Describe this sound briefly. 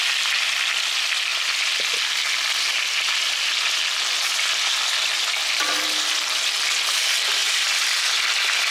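Potato fries sizzling steadily in hot oil in a skillet. Short knocks come now and then as metal tongs turn the fries in the pan.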